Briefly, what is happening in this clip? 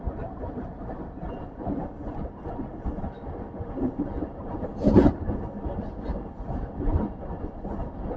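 Osaka Metro Midosuji Line subway train running through a tunnel, heard from inside the car: wheels rattling and clicking on the rails.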